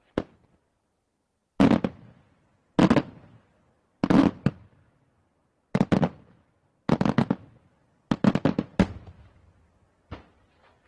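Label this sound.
fireworks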